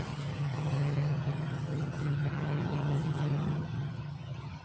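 A nearby motor vehicle's engine hums steadily, swelling to its loudest about two seconds in and fading after about four seconds. Faint rustling of cardboard and plastic wrap comes from items being handled in a box.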